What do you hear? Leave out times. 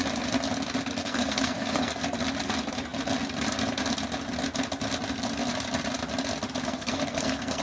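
Cretors 60 oz gas popcorn machine running with a steady mechanical hum, scattered with light pops and crackles as its tipped kettle dumps a freshly popped batch.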